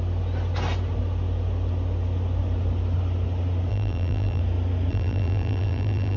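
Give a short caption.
MBTA push-pull commuter train rolling past on its coaches, with a steady low drone from the F40PH-3C diesel locomotive pushing at the rear that grows louder as the locomotive nears.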